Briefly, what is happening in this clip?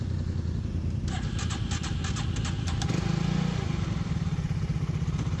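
Quad engine running at a steady idle.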